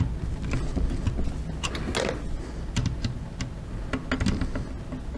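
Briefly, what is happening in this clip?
Screwdriver loosening the terminal screws of a Square D NEMA size 00 motor starter while the wires are taken off: scattered small clicks and scrapes of metal and plastic, with a few louder handling knocks.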